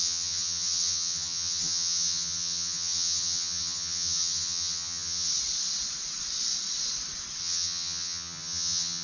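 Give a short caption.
A chorus of summer insects singing.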